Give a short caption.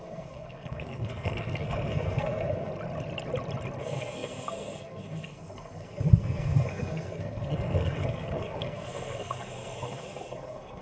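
Scuba divers' regulator breathing and exhaled bubbles heard underwater: a muffled rumble that swells and fades.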